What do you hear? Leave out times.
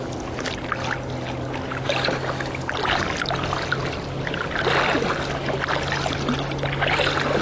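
Kayak paddling: the paddle blades dip in and out of calm water, splashing and dripping in irregular strokes. A steady low hum runs under it.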